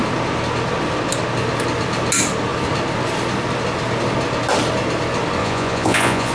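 Sharp metallic clinks of small hand tools being handled on a workbench: one about two and a half seconds in, one about four and a half seconds in, and a quick double clink near the end, over a steady background hum.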